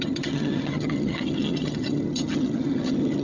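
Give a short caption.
Steady low rush of a gas forge burner running, with scattered light metallic clinks and scrapes of tongs on hot steel and the anvil.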